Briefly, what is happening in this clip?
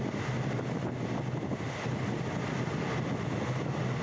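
Passenger express train running steadily, heard from on board: a continuous rumble of the coaches' wheels on the rails.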